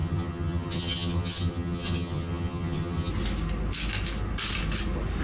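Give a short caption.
Paper towel rustling, with light taps, as it is laid over fish fillets.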